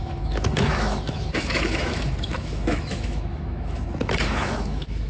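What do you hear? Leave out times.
BMX bike tyres rolling on smooth concrete.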